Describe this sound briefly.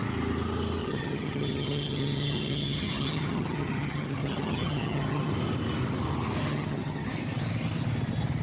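Road traffic with auto-rickshaw and motorbike engines running close by, and vehicle horns beeping briefly several times.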